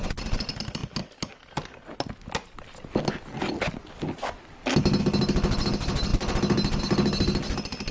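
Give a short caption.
Electric jackhammer breaking up a concrete slab, its rapid blows running in spells.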